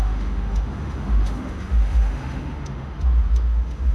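Low, uneven rumble of a car heard inside the cabin, with faint ticks repeating at a steady pace.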